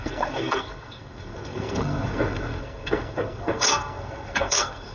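A few faint, sharp clicks and taps of metal tweezers and a small circuit board being handled on a rubber work mat: one just under a second in, then two louder ones near the end about a second apart.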